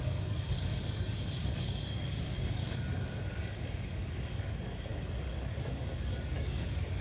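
Freight train passing: the trailing diesel locomotive goes by at the start, then freight cars roll past with steady wheel-on-rail noise and a low rumble.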